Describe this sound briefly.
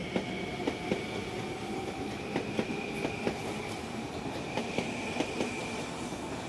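Long Island Rail Road M9 electric train accelerating out of a station: its traction motors whine in several tones that rise steadily in pitch, with clicks from the wheels over rail joints coming faster as it gains speed.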